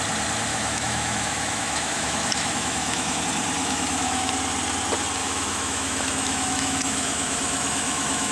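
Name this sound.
car engine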